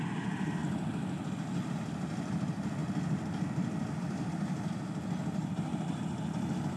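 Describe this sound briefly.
Combine harvester's diesel engine and threshing machinery running steadily as it cuts paddy.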